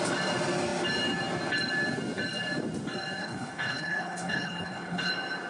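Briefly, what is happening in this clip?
HO-scale model train running past: small metal wheels clicking over the rail joints over a steady rolling rumble, with a thin steady high whine. The locomotive has a DCC decoder with no sound module, so this is the model's own mechanical noise.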